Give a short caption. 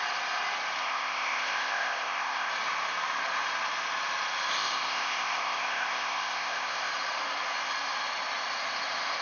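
John Deere crawler tractor working under load pulling a seven-furrow mounted plough.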